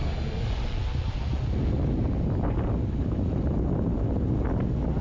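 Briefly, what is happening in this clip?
Wind buffeting the microphone: a heavy, steady low rumble.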